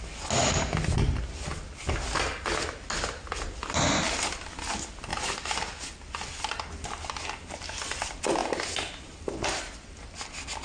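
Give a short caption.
Hand-cleaning of a plastic-bodied hammer drill: intermittent rubbing and scrubbing.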